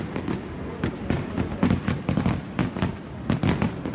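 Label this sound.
fireworks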